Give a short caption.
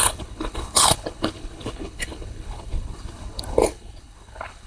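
Crunching and chewing of kerupuk, Indonesian crackers, eaten by mouth.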